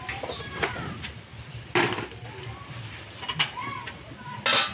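Small birds chirping in the background, with kitchen handling noises over them: a sharp knock about two seconds in and a louder double clatter of containers near the end.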